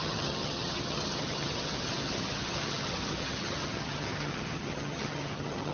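Waterfall rushing, a loud, steady roar of water.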